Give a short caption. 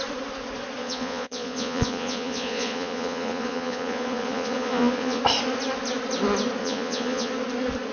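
A colony of wild honey bees buzzing as a steady, dense hum while their nest in a rock crevice is opened by hand.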